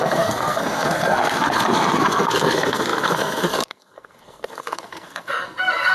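Hard plastic wheels of a toy ride-on car rumbling and rattling as it rolls down a rough dirt track, cutting off abruptly about three and a half seconds in. After a short quiet, a rooster crows near the end.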